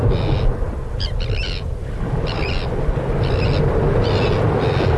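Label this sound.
bird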